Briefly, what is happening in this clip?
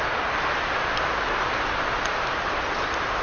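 Steady outdoor rushing noise, slowly getting quieter, with scattered faint pops and crackles from a wood campfire.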